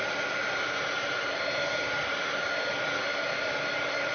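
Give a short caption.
Heat gun running steadily, blowing hot air to dry wet watercolor paint on paper: an even rushing hiss with a steady fan whine.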